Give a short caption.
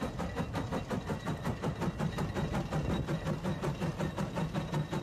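CASE steam traction engine working hard under the load of a multi-bottom plough, its exhaust beating out a fast, even chuff.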